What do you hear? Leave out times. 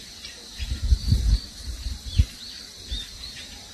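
Small birds chirping in many short, falling notes over a steady high insect drone.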